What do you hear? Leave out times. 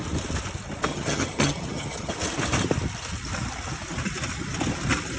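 Rail bike's steel wheels rolling along the railway track.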